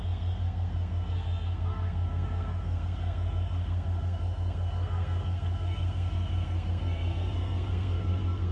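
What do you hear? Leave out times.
An EMD GT42 diesel-electric locomotive's diesel engine running steadily close by: a deep, evenly pulsing rumble.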